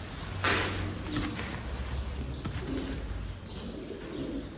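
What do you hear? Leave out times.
Domestic tumbler pigeons cooing softly.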